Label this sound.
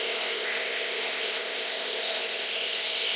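diesel truck engine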